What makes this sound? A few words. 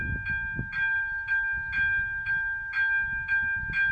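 crossing bell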